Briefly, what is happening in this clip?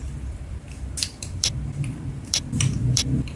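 Plastic Mathlink cubes and connector pieces clicking as they are snapped together and handled.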